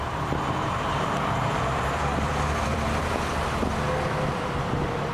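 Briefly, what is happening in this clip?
Bus engine running as the bus gets under way, heard from inside the cabin.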